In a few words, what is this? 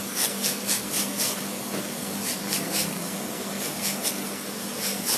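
razor comb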